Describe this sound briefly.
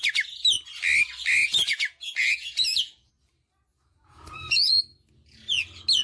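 Asian pied starling (jalak suren) singing loudly in bursts of harsh chattering phrases, with fast runs of repeated chirps, broken by a few short pauses.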